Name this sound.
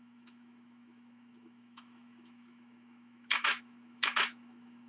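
camera shutter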